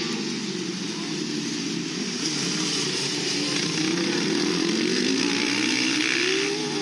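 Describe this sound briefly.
Engines of several racing ride-on lawn mowers running together, their pitches repeatedly rising and falling as the mowers speed up and slow down around the track.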